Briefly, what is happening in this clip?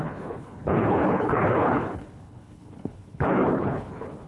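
Revolver shots.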